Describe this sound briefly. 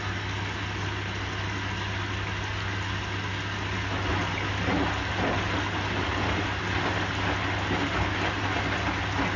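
Hotpoint NSWR843C washing machine in its final rinse: the drum tumbles the wet load, water sloshing and splashing, over a steady low hum.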